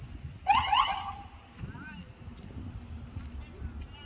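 A short, loud siren whoop from a police car about a second in, over the low rumble of vehicles passing in the parade, with scattered voices.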